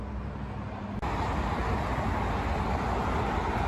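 Car driving on a city road: steady low rumble of engine and road noise. About a second in it switches abruptly to a louder, hissier road and traffic noise.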